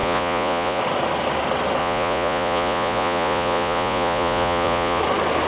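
A vehicle engine idling steadily under an even hiss, with its low hum growing slightly stronger near the end.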